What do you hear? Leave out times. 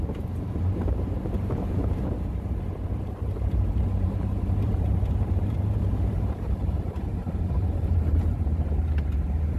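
Car engine running at a steady cruise with road and wind noise, heard from inside the cabin while driving.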